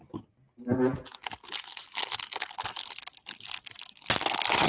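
Foil wrapper of a Select football card pack crinkling and crackling as it is handled and torn open, loudest near the end.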